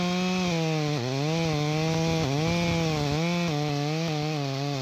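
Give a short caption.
Stihl MS 382 two-stroke chainsaw cutting into the base of a teak trunk, its engine pitch rising and falling as the throttle is worked.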